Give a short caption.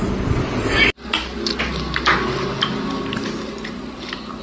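Eating by hand at a table: scattered clicks and clinks of fingers and food on steel and ceramic plates, with chewing.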